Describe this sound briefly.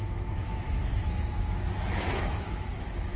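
A 1997 Mercedes-Benz E420 driving slowly, heard from inside the cabin: the 4.2-litre V8 and tyres make a steady low rumble.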